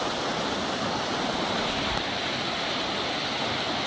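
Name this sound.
waterfall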